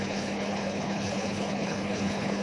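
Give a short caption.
Steady low electrical hum over an even hiss from a running ceiling fan.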